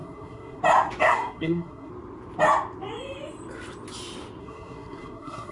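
Small curly-coated puppy barking: several short, sharp barks in a quick run between about a half and two and a half seconds in.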